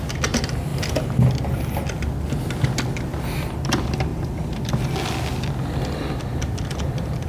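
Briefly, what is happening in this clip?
Screwdriver backing a small screw out of the front of a DF83 coffee grinder's chute: scattered light clicks and ticks of tool and screw.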